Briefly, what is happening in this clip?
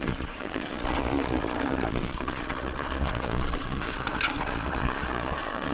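Ari Bikes Signal Peak mountain bike rolling along a dirt singletrack: steady tyre noise on loose dirt with a constant low hum and scattered small rattles and clicks from the bike, swelling and easing with speed.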